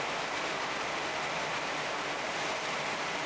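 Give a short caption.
Delhi Metro train pulling into an underground station and slowing to a stop.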